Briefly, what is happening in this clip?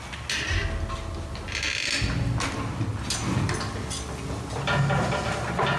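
Scattered clicks, taps and knocks of hands and tools working at an open crypt.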